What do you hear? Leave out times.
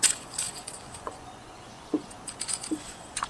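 Irregular light metallic clicks and rattles as a fishing lure's treble hooks are worked out of a bass's mouth by hand, with a few soft knocks from the fish being handled.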